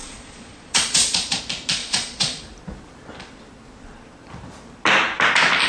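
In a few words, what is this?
tapping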